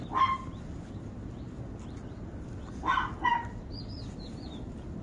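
A dog barking in the distance: three short barks, one about half a second in and two close together about three seconds in. Faint bird chirps come in between.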